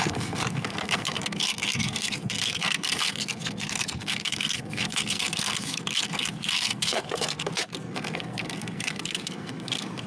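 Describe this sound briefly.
Small hard objects being handled.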